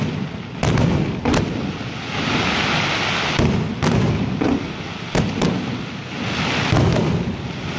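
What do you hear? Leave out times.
Fireworks display: aerial shells bursting with many sharp bangs and stretches of dense crackling.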